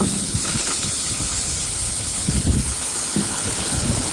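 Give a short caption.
Steady hiss of a steaming stainless-steel soup urn, with a few soft knocks as a ladle works in the pot.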